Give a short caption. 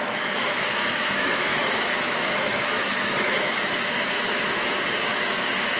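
Dyson Big Ball Animal cylinder vacuum cleaner running on carpet with its turbo-brush floorhead, a steady motor drone with a constant hum.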